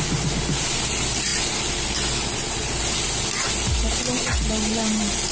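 Sliced bitter gourd sizzling in hot oil in a wok as a metal spatula stirs it, with a few sharp scrapes of the spatula against the pan.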